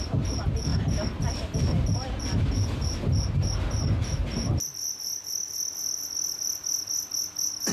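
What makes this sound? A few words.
cricket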